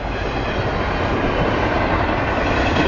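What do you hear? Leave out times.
Canadian Pacific freight train passing.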